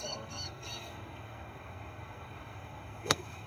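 A golf iron strikes the ball: one sharp click about three seconds in. In the first second, a bird gives a quick run of about five high, arched calls.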